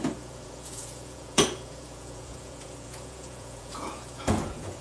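Kitchen items knocking and clattering as they are handled in a wall cupboard: a few separate sharp knocks, the sharpest about one and a half seconds in and another near the end.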